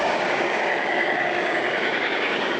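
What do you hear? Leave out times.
G-scale model diesel passenger train running on the layout's track.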